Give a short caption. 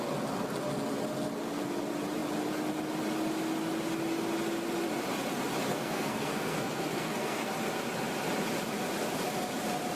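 Nissan GT-R's twin-turbo V6 accelerating hard, heard from inside the cabin.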